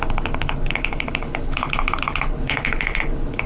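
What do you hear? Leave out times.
Typing on a Wind Studio Wind X98 mechanical keyboard with lubed (Krytox 105 + 205) and filmed JWK Hoshizora linear switches. The switches are described as having fairly noticeable contact-leaf noise.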